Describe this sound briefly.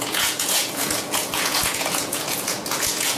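Foil Pokémon booster pack wrapper crinkling and crackling in the hands as it is torn open, a dense run of sharp irregular crackles.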